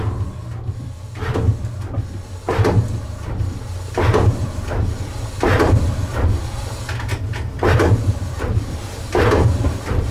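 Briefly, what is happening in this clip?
FreeJet 330TX Plus direct-to-garment printer running on its own, an uncommanded malfunction.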